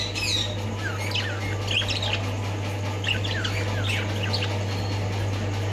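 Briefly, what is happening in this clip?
A small flock of caged budgerigars chirping and chattering, with short squawks, many quick calls overlapping. A steady low hum runs beneath them for much of the time.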